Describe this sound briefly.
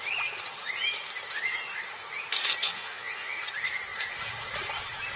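Forest ambience.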